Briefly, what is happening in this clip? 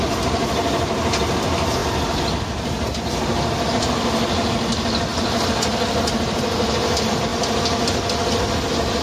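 A tractor-mounted Fontana RF3 green-bean harvester running as it picks: a steady mechanical hum with several held tones and scattered light ticks, over the tractor's running engine.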